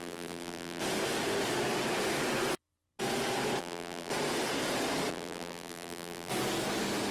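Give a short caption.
Several dirt-track modified race cars' engines running together as a pack, a dense steady drone whose pitch wavers as the cars go round.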